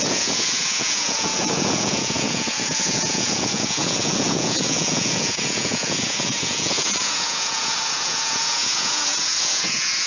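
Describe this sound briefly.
Angle grinder grinding the steel of an axe head held in a vise: a steady motor whine under the hiss of the disc on metal.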